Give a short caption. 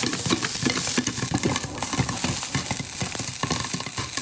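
Popcorn popping in hot oil in a covered pan: a dense, steady crackle of many rapid pops over a sizzle.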